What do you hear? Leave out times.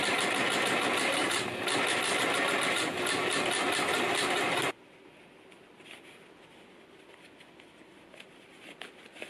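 Electric sewing machine stitching a fabric hem with rapid, even needle strokes.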